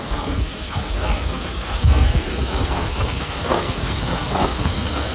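Steady high-pitched drone of insects in the surrounding trees, with a few soft low thumps of footsteps, one at the start and one about two seconds in.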